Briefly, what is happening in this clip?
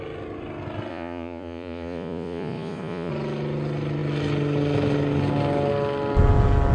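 Single-engine propeller plane's engine running on the ground, a steady drone whose pitch drifts slowly up and down.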